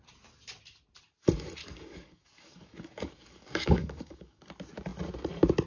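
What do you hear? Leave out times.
A kitten scrambling in a cardboard box and clawing at it, with irregular knocks and scrapes against the cardboard.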